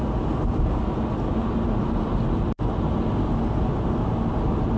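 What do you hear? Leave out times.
Steady road and engine noise inside a car's cabin as it speeds up onto a highway.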